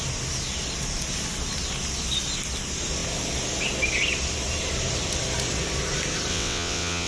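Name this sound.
bird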